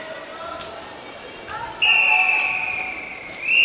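A referee's whistle sounds one long steady blast from about halfway through, fading slowly, then swells briefly near the end. At a swimming final this long whistle is the signal for swimmers to step up onto the starting blocks.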